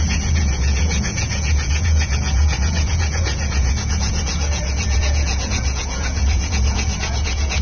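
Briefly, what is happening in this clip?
A wooden hand-drill spindle is spun back and forth between the palms, grinding into a wooden hearth board with a rapid, dry, scratchy rubbing.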